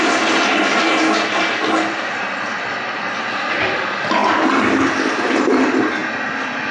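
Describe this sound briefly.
Mansfield Alto toilet flushing: a sharp start as it is tripped.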